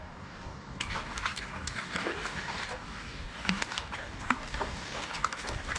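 Shallow river water splashing and gurgling around a wader's legs, in an irregular run of short splashes and bubbly glugs that starts about half a second in.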